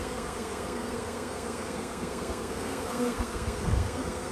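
Steady hum of many honeybees flying around open hives: freshly installed package bees, stirred up after being shaken in. A few low bumps sound about three and a half to four seconds in.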